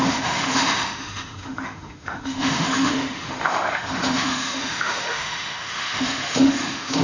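Pieces of diced papaya dropping with small splashes into a steel pot of hot water on a lit gas burner, then a wire skimmer stirring and knocking in the pot, over a steady hiss from the burner and the hot pot.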